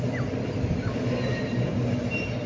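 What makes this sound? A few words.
tram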